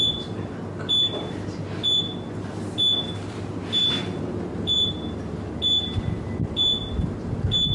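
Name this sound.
alarm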